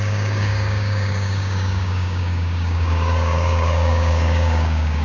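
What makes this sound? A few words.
tractor engine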